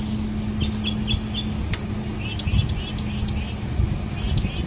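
Small birds chirping: a few short, quick notes about a second in, then a run of rapid, downward-sweeping chirps through the second half, over a steady low hum.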